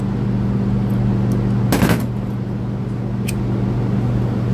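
Steady hum of electric shop fans, with a short burst of sharp clicks about one and a half seconds in from hand tools worked on a trimmer's recoil starter rope.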